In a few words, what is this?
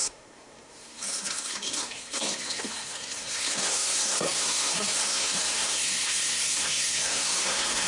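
sink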